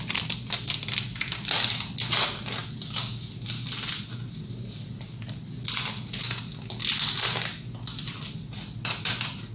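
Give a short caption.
Indomie seasoning sachets being torn open and squeezed by hand: repeated short crinkling and rustling of the thin packets, over a low steady hum.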